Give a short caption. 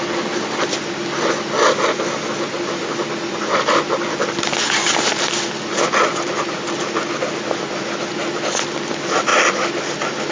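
Volcano Lake fountain pen's nib scratching lightly across paper in cursive handwriting, in short irregular strokes with brief pauses between letters. A faint steady hum runs underneath.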